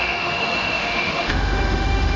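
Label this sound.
jet engine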